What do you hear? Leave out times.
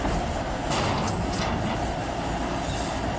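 Yonggong YGX260 crawler excavator's diesel engine running steadily under working load.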